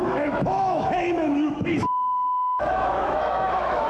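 A man yelling into a handheld microphone, with a crowd behind him. About halfway through, a steady high-pitched censor bleep replaces all other sound for under a second, blanking out a word.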